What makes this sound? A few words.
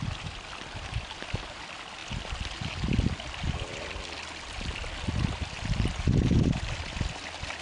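outdoor ambience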